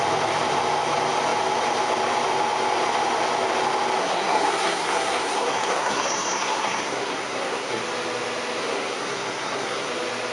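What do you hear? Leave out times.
Shizuoka B-15V CNC vertical machining center running under power, a steady whir and hiss with a steady whine in it from the spindle drive.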